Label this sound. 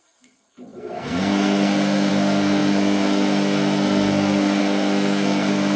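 chopper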